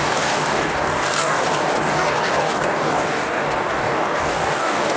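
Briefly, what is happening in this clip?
Water lapping and washing against the riverbank, with a few small splashes, over a steady low hum from the passing container ship.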